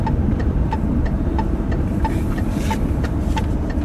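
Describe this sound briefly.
Steady low rumble of a car driving along.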